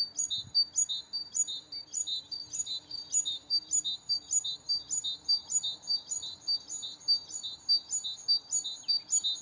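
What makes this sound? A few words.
bird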